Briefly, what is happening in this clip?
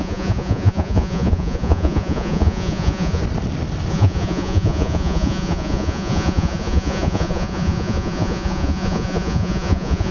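Sport motorcycle cruising at highway speed: a steady rush of wind over the camera microphone with the engine's drone beneath it.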